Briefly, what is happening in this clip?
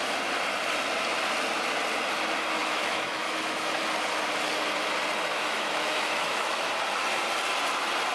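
Ford TW-35 tractor's turbocharged six-cylinder diesel engine running steadily under load while pulling front- and rear-mounted ploughs.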